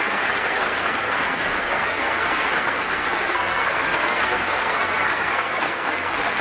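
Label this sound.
audience applause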